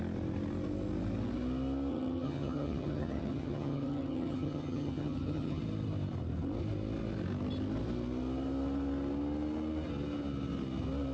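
Motorcycle engine under way, its pitch climbing and dropping back again several times as the rider opens and closes the throttle.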